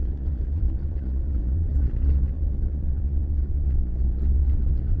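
Road noise inside a car's cabin while it drives along an unpaved dirt track: a steady low rumble of tyres and engine.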